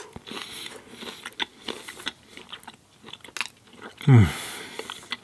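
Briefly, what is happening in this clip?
Close-up chewing of thin, cracker-like gluten-free pizza crust, with scattered crisp crunches.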